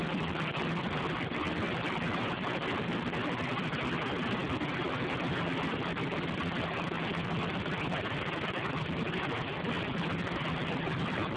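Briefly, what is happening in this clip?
Motorcycle engine running steadily as the bike cruises along a road, under a continuous rush of wind and road noise.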